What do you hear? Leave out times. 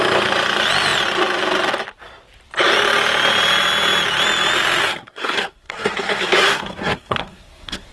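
Power jigsaw cutting through 3/4-inch plywood.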